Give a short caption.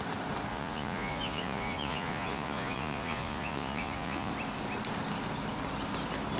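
A herd of feral hogs feeding, with many short, high squeals scattered over a steady outdoor hiss.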